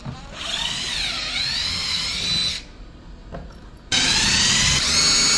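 Cordless drill/driver whining in two runs as it works screws out of a plywood crate lid, the motor pitch dipping and rising in the first run and rising then holding in the second, with a sharp click near the end.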